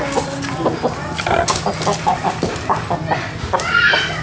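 Chickens clucking with short, scattered calls, mixed with light clicks and knocks of plastic being handled.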